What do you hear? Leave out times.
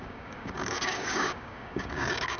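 Marker pen tracing around the holes of a plastic template on a plastic ammo can lid: dry, scratchy rubbing in three passes.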